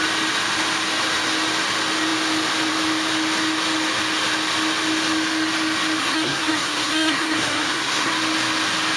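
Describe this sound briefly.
CAMaster Hurricane vacuum pump running steadily, a constant rushing hiss with a steady hum, as it draws vacuum through the router table's spoil board to hold parts down.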